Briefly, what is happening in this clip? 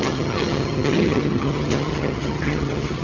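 Bowling alley din: a steady rumble of bowling balls rolling down the lanes and through the ball return.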